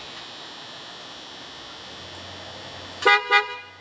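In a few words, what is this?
car horn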